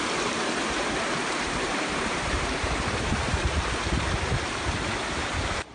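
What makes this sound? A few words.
stream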